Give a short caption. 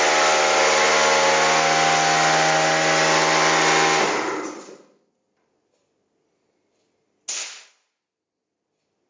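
Short hissing blasts of compressed air from a blow gun drain the tank of a Pattfield PE 833K portable air compressor.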